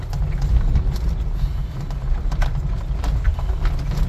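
Car cabin on a rough gravel and dirt road: a steady low rumble from the tyres and suspension, broken by irregular knocks and clatter from loose stones under the car.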